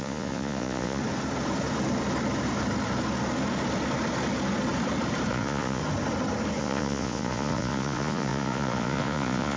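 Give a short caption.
KANEKO hammer-knife crawler mower running hard, its engine and flail rotor chopping through brush over the clattering tracks.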